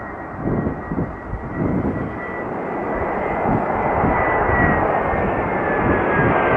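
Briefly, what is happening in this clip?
Jet engines of an Airbus A320-family airliner whining as it flies in low on approach.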